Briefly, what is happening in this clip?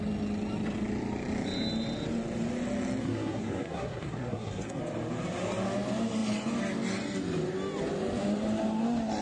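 Engines of several small stock cars racing on a dirt track, revving hard, with their pitch repeatedly dropping and climbing again as the drivers lift off and accelerate through the corners.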